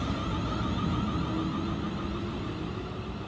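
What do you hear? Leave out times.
Double Class 450 Desiro electric multiple unit accelerating away from the platform, its traction equipment giving a whistling whine over the rumble of the wheels. A lower tone rises slightly in pitch, and the whole sound fades as the train draws away.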